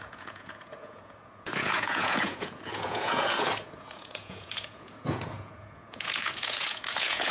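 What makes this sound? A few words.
foil wrapper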